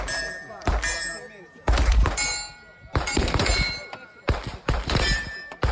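Gunfire on a range: about a dozen shots at irregular spacing, roughly two a second, each followed by metallic ringing, typical of steel targets being hit.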